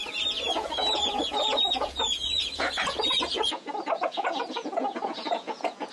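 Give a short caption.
Domestic hens clucking: a steady run of short, repeated clucks.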